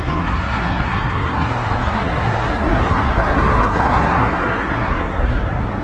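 A car passing by, its tyre and road noise swelling to a peak mid-way and fading again, over a steady low rumble.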